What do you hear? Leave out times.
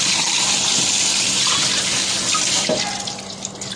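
Kitchen sink tap running, the water splashing over a raw whole chicken as it is rinsed.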